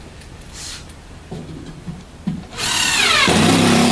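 Cordless drill driving a coarse drywall screw through drywall into a wood backer strip, after a couple of light knocks. The drill starts about three seconds in, its whine falls in pitch as the screw bites and it then runs steadily under load.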